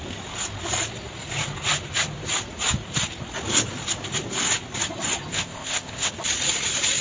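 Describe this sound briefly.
Cloth or sponge rubbing back and forth over grouted broken ceramic tiles, a rapid run of short scrubbing strokes as the grout is wiped off the tile faces.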